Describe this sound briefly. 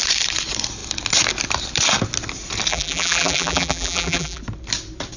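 A baseball card pack's plastic wrapper being torn open and crinkled, in a run of rustling tears.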